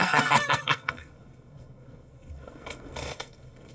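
A man laughing hard: a quick run of loud laughs in the first second, then the laugh goes almost silent, with a few faint breathy wheezes.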